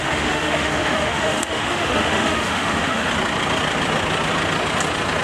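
Diesel engine of a John Deere tractor running steadily close by as it rolls slowly past.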